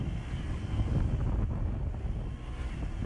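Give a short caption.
Motorbike running while being ridden, with a heavy low rumble on the phone's microphone.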